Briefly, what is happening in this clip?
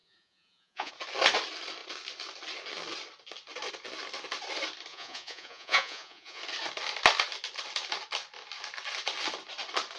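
Latex modelling balloons being twisted and squeezed by hand: a dense, crackly run of rubbing and squeaking with sharp clicks.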